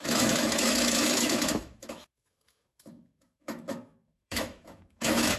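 Cordless drill with a step drill bit boring up through a sheet-metal wire trough, the motor running steadily. The drill pauses briefly just after the start, runs again and stops a little over one and a half seconds in; a few short, quieter sounds follow.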